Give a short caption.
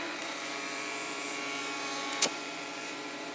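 Martin spindle moulder running steadily while its cutter head shapes a curved chair back leg guided by a template against a bearing ring.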